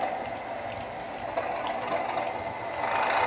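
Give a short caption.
Sound-decoder recording of a Class 37 diesel's English Electric V12 engine thrashing under power through a model locomotive's small speaker.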